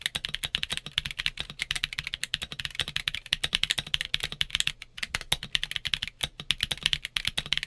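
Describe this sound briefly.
Continuous typing on a stock Monsgeek M1 mechanical keyboard with its stock polycarbonate plate, Gazzew U4T tactile switches and Akko ASA-profile keycaps: a steady, rapid stream of keystrokes without pause.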